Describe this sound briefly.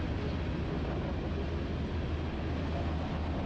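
Freight train cars rolling steadily past at trackside: steel wheels running on the rails with a continuous low rumble.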